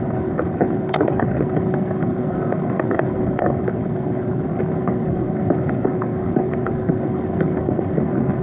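Scattered, irregular clicks of a computer keyboard and mouse as code is edited, over a faint steady hum.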